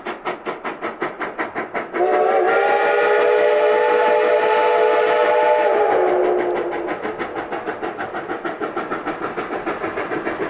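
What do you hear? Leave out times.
Narrow-gauge steam locomotive approaching with a fast, steady chuff of exhaust that grows louder as it comes closer.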